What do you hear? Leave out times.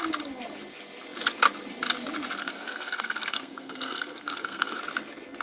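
Hand screwdriver tightening screws into the SNOO bassinet's plastic base: faint scraping.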